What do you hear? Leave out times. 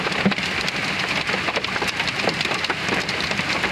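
Heavy hailstorm with rain, heard from a car: a dense, steady clatter of countless hailstones striking, with no let-up.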